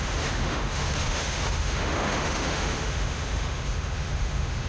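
Water rushing and splashing against a sea kayak's hull as it surfs through waves, with heavy wind rumble on the microphone. The rush of water swells about two seconds in.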